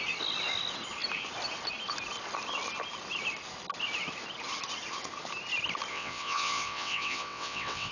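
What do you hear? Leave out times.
Birds chirping and twittering, many short quick calls following one another without a break, with a few sharp knocks in among them.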